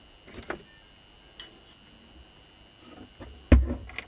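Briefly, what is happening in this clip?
Washing-machine motor being handled and set down on a workbench: a couple of light knocks and clicks.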